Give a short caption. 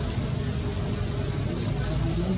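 Insects drone as a steady, high-pitched tone over a low background rumble.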